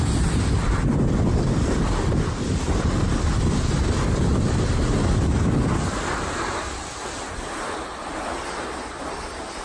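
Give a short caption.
Wind rushing over the camera microphone while riding downhill on a snowboard, mixed with the board sliding and scraping over the snow.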